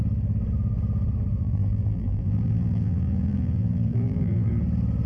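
Honda Transalp 600's V-twin engine running as the motorcycle rides slowly, getting a little louder about two and a half seconds in.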